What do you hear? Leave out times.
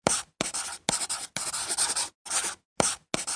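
Handwriting on paper: a writing tip scratching across the page in about ten short, uneven strokes.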